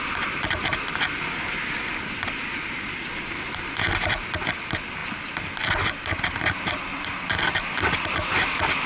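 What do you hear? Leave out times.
Muffled riding noise from a bicycle-mounted action camera sealed in a waterproof housing.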